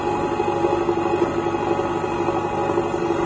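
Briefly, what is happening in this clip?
JCB backhoe loader's diesel engine running steadily under load as it digs soil and swings to dump it into a tipper truck.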